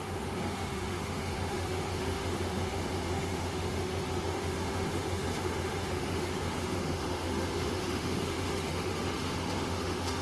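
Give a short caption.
Yanmar AW82 combine harvester's diesel engine and threshing machinery running steadily under load while harvesting rice.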